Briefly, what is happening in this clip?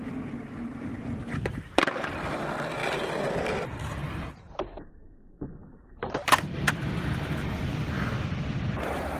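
Skateboard on pavement, over several short clips: wheels rolling, with many sharp clacks as the board is popped and lands.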